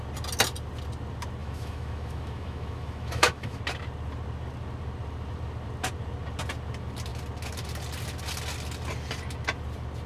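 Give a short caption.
Steady low hum of the parked semi truck's idling engine.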